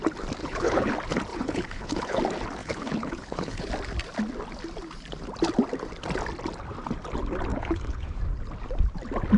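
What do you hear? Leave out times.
Lake water lapping and splashing against an inflatable float tube, with irregular small knocks and clicks.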